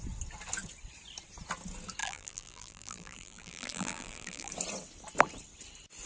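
Water sloshing and dripping in a plastic drum as a hand gropes among large live fish and lifts one out, with small splashes and one sharp knock near the end.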